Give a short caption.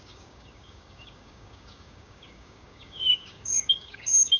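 Birds chirping and tweeting, with bursts of high insect buzzing that start and stop sharply.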